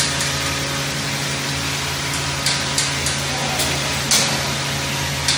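Steady electric hum from a transfer conveyor's drive running, with scattered light clicks and ticks from the carriage on its rails.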